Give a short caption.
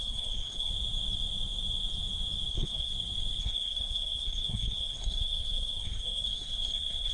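A chorus of crickets shrilling steadily on one high pitch.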